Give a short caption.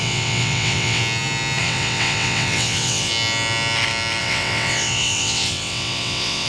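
Electric hair clipper buzzing steadily as it cuts the hairline around the ear and sideburn.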